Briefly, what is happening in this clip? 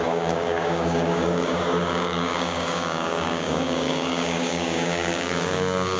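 Speedway motorcycles, 500 cc single-cylinder methanol engines, racing together at full throttle with a steady, many-toned drone.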